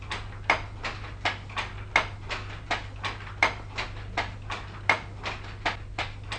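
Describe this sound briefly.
Wooden handloom at work.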